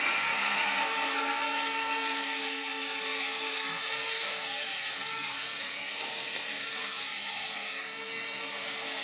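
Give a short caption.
Belt CPX 450-size electric RC helicopter hovering: a steady high motor-and-gear whine over the hum of the rotor blades.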